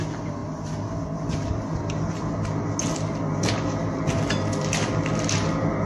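Footsteps crunching on rubble and grit underfoot: irregular crunches and clicks, more frequent in the second half, over a steady low hum.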